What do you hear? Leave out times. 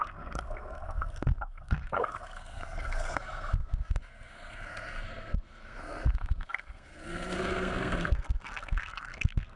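Muffled rushing and gurgling water around a camera dragged through the sea behind a moving boat, with frequent knocks and splashes as the housing is buffeted near the surface.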